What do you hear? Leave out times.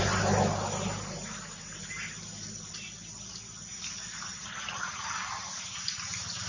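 Steady rustling hiss of dry leaf litter.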